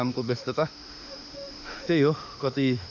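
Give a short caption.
Steady, high-pitched insect chorus drone running without a break, under a man talking in stretches.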